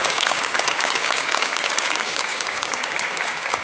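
Audience applauding, many hands clapping together, thinning out slightly near the end.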